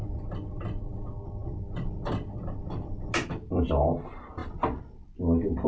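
Reel-to-reel tape recorder switched on, humming steadily, while its controls and mechanism are handled with several clicks and knocks; the sharpest click comes about three seconds in.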